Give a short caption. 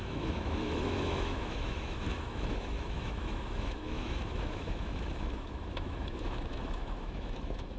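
Yamaha Ténéré 700 World Raid's parallel-twin engine running under way.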